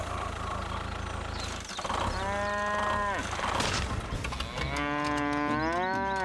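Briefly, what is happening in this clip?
Cows mooing.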